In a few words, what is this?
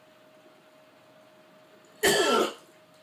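retching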